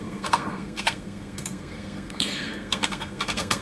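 Computer keyboard being typed on, faint: a few single keystrokes at first, then a quicker run of keys near the end. A short soft hiss in the middle.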